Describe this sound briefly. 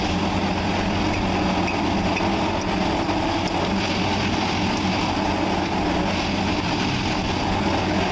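Plasser Unimat 08-275-3S track-tamping machine working over the ballast: its diesel engine and hydraulics run with a steady, loud drone while the tamping units level the track and pack the ballast.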